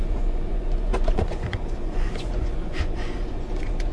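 Cabin noise of a late-model Ram pickup truck being driven, heard from inside the cab: a steady low engine and road rumble. A few short knocks or rattles come between about one and three seconds in.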